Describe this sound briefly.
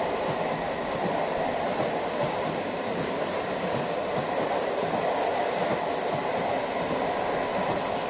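Long freight train of loaded car-carrier wagons rolling past at steady speed: continuous noise of steel wheels running on the rails.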